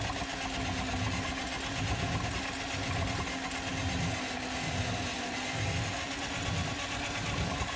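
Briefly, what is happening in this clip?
Drill-driven drum drain auger running steadily, its cable turning in a kitchen sink drain line to clear a grease clog.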